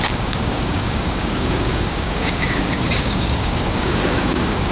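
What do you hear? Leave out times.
Knife blade carving a wooden stick.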